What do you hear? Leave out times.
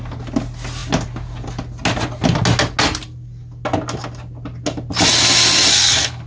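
Clicks, knocks and rattles of plastic and sheet-metal printer parts being handled.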